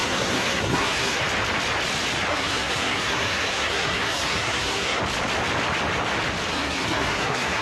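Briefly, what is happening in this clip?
Motorcycles racing round the vertical wall of a wall-of-death drum, their engines running loud and continuous, with the engine note shifting as they circle and a rapid crackle.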